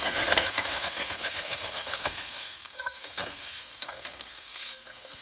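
Cubed stew meat and diced onion sizzling in a hot Ninja NeverStick nonstick frying pan as they are tossed and stirred, with a steady hiss and many small clicks and scrapes of the pieces moving against the pan.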